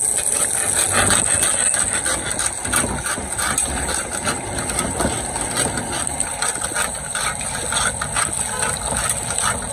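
Large karahi woks of meat and tomatoes sizzling and steaming over gas burners: a steady low rumble from the burners with a constant crackle of frying.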